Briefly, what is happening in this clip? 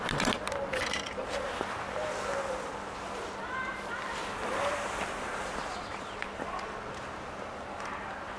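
Camera handling noise.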